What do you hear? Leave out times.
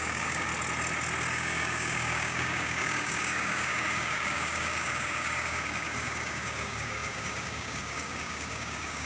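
Diesel tractor engine running steadily under load as it hauls a trolley heaped with sand through deep mud, with a heavy truck's diesel engine running close by.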